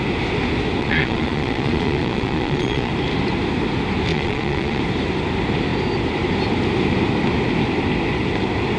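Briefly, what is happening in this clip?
Steady outdoor bush ambience.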